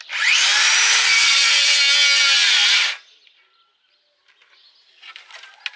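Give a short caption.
DeWalt DCS578 60V FlexVolt cordless circular saw cutting through dry branches in three runs.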